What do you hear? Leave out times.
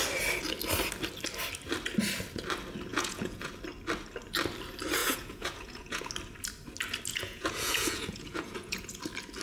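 Several people eating close to the microphones: wet chewing, smacking and slurping, with irregular sharp clicks of chopsticks against dishes.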